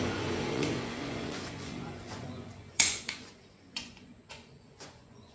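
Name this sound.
engine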